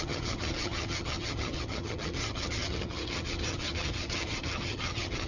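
Hand sanding the steel blade of a US M3 trench knife with a red abrasive sheet: quick, even back-and-forth strokes, several a second, cleaning and polishing the blade.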